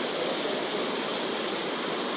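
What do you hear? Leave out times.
Steady outdoor background hiss, even and unbroken, with no bird calls or other distinct sounds standing out.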